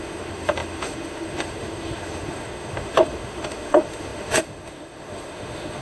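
Plastic wiring connector and its rubber boot being pushed into the car's door-jamb opening: a few light ticks, then three sharp clicks over the second half as the connector clips seat.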